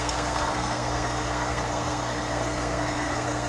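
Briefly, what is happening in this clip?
Aquarium water running steadily from a siphon hose into a Fluval FX6 canister filter, filling the canister to prime it, over a faint steady low hum.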